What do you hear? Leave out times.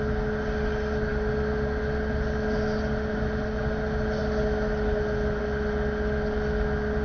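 Steady mechanical drone of an airliner pushback with a towbar tug: a low rumble with a constant hum on top, level and unchanging.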